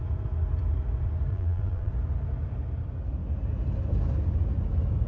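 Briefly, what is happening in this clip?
Steady low rumble of a semi truck driving, engine and road noise heard from inside the cab.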